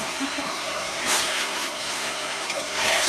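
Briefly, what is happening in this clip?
Upright vacuum cleaner running with its hose wand held at a dog's muzzle: a steady motor tone under a rushing suction hiss.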